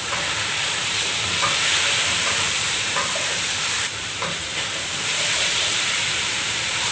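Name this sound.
frying food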